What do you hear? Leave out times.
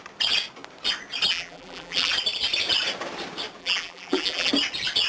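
Budgerigar squawking and chattering in short repeated bursts, the agitated, angry calls of a budgie telling others to go away, with sharp pecking clicks as it pecks and tugs at a seed-strewn floor.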